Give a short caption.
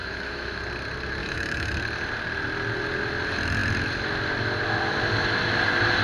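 Racing kart engine heard from on board at race speed.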